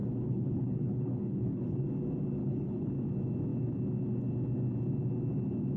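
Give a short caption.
Fokker 70's rear-mounted Rolls-Royce Tay turbofan running steadily in flight, heard from inside the cabin right beside the engine: a dense, even rumble with a steady high whine over it.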